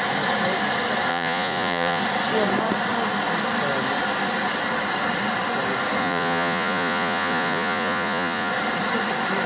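Steady hiss of steam from a standing Jubilee-class steam locomotive, growing brighter about two seconds in.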